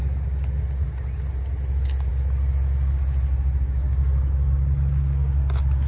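A steady low rumble, growing a little louder about one and a half seconds in.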